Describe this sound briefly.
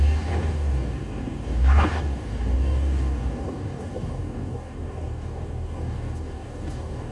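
Land Rover LR4 driving slowly off-road, a low rumble that swells and eases several times.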